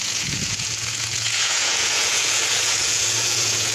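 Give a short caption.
Mixed vegetables sizzling in hot oil in a frying pan.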